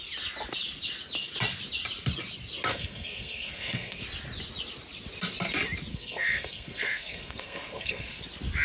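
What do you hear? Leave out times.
Farmyard ambience: chickens clucking now and then over the chirping of small birds, with a few sharp clicks or knocks.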